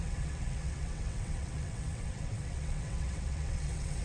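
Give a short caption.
Cessna light aircraft's piston engine and propeller running steadily, heard from inside the cabin on landing approach.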